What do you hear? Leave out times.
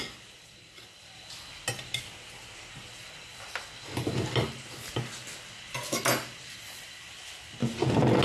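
Knife cutting bitter melon on a glass plate: a string of separate knocks and scrapes against the glass.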